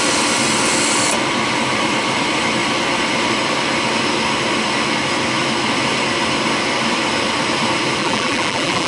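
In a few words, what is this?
furnace inducer motor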